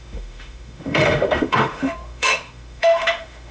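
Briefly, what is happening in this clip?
Pots, pans and kitchen utensils clinking and clattering at the stove.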